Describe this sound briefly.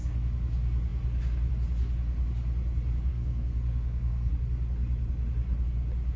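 A steady low rumble, even throughout, with a few faint light ticks over it.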